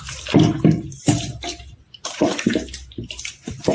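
Wet plops and squelches of marinated chicken pieces sliding from a steel bowl into a clay pot, with a hand scraping the bowl: several short, sudden splats, the loudest about half a second in.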